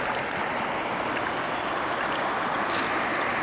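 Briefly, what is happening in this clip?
Steady rush of flowing river water around a wading angler, with a few faint clicks.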